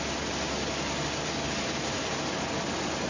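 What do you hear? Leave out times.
Steady drone of paper-mill machinery, an electric gear motor's hum with a constant tone.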